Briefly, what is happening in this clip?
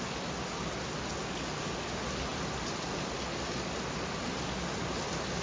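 Steady rain falling, heard from under a carport roof.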